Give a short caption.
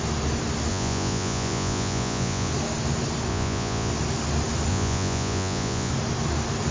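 Gravity-feed paint spray gun spraying clear coat over a car door.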